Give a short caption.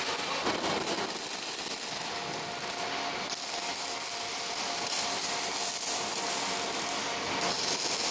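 Robotic arc-welding cell running: a steady noisy crackle and machine hum.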